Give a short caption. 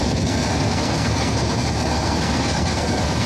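Indian Railways passenger coach running along the track, a steady noise of wheels on rails heard through the open coach window.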